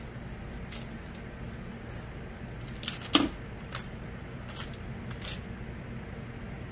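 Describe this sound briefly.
Scattered light clicks and taps from small craft tools and pieces being handled on a work surface.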